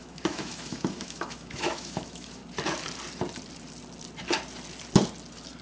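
Bare hands kneading and squishing raw ground bison mixed with egg, breadcrumbs and chopped onion in a plastic bowl: irregular wet squishes several times a second, with one sharper tap about four and a half seconds in.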